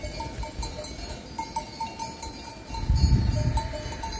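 Bells worn by a grazing flock of sheep clinking irregularly, many short rings overlapping. A brief low rumble comes about two and a half seconds in.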